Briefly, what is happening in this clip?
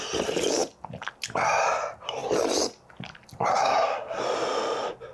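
A person blowing on a spoonful of hot stew to cool it and sipping from it: about eight short, breathy puffs and slurps close to the microphone, with short pauses between.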